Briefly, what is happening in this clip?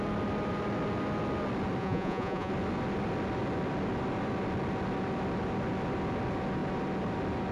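Onboard sound of an FT Versa-based FPV flying wing in flight: a steady hum from its motor and propeller under heavy wind noise on the camera microphone.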